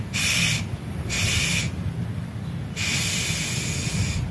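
Argon shielding gas hissing out of a manual TIG torch's nozzle in four bursts as the torch's gas valve is opened and shut, the last burst lasting about a second and a half.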